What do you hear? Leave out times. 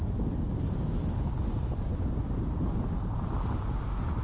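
Wind buffeting a car-mounted microphone over the steady low rumble of a car driving on the road.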